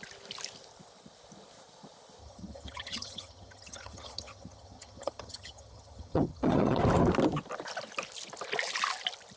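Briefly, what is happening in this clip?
Kayak paddling: the blades dip and drip water with each stroke.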